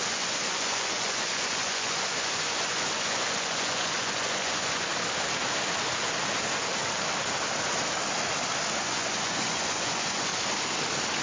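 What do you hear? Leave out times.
Stream cascading over rock ledges in a small waterfall: a steady, unbroken rush of water.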